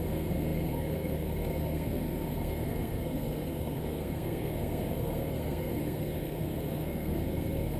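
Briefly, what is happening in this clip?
Cessna 175's engine and propeller droning steadily inside the cabin on final approach.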